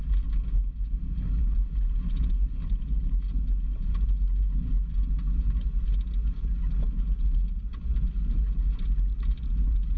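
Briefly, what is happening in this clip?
Off-road vehicle driving along a rough gravel track: a steady, loud, deep engine and road rumble with frequent small knocks and crunches from stones under the tyres.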